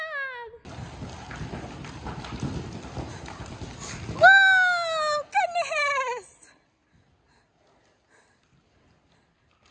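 Horse whinnying: a quavering call falling in pitch at the start, then two more falling calls about four and five and a half seconds in. A stretch of rough noise fills the gap between the calls.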